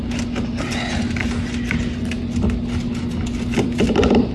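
Small clicks and scrapes of a hand tool prying at a baked coconut, working the flesh loose from the hard shell, with a louder burst near the end. A steady low hum runs underneath.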